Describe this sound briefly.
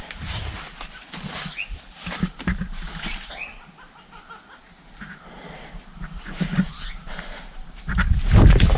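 Footsteps and rustling as someone scrambles over rocks through dry leaves and scrub.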